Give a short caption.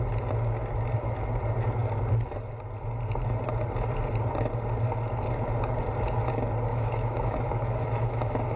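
Steady low rumble of wind and road vibration picked up by a handlebar-mounted GoPro Hero 4 as the bicycle rides along.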